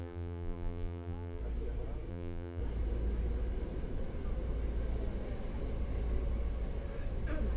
tokyo, inside subway
inside a tokyo subway train
international city scapes - social ambiences and topographic field recordings